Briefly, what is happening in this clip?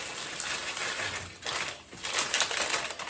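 Plastic snack packets of sunflower seeds crinkling as they are handled and emptied, with the seeds rattling and pouring out into a plastic tub. The rustling is continuous.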